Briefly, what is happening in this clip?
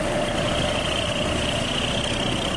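Large diesel intercity buses running past on a hill road, with motorcycle and car traffic, at a steady loudness interrupted by two brief drops.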